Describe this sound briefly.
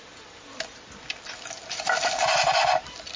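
A cleaver slicing through a glazed chicken thigh on a wooden cutting board.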